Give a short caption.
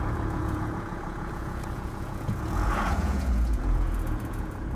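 Volkswagen Transporter T4 2.5 TDI five-cylinder turbo diesel cold-starting: a few clicks.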